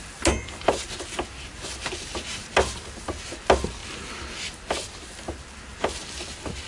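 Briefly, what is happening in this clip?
Irregular sharp clicks and light metallic scrapes of an insulated flathead screwdriver seating in and turning the slotted terminal screws of circuit breakers, snugging the terminals tight by hand.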